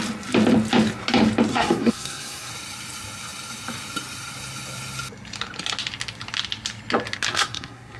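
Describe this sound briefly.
Kitchen handling sounds.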